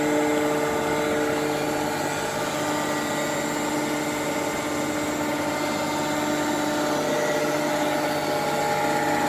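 Rexroth A10VO71 axial piston hydraulic pump running steadily on a test bench with its drive motor, a steady hum with several steady tones. This is a test run after a rebuild with a new rotary group and bearings.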